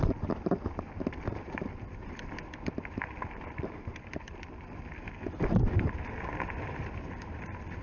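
Scott eSpark 720 full-suspension electric mountain bike ridden over a rough trail: steady tyre and running noise with scattered clattering knocks, and two heavier jolts, one at the start and one about five and a half seconds in.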